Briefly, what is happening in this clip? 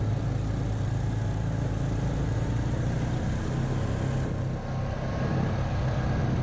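ATV (four-wheeler) engine running steadily while riding along a dirt track at low speed.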